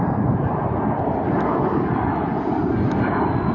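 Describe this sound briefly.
F-16D Barak fighter jet on landing approach, its single turbofan engine running with a steady rushing noise and a high whine.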